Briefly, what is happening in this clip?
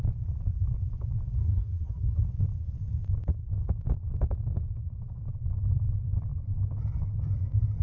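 Steady low rumble of a bicycle ride picked up by a bike- or body-mounted action camera: tyres rolling over the towpath with vibration and air buffeting on the camera, broken by scattered small clicks and rattles from the bike over the uneven surface.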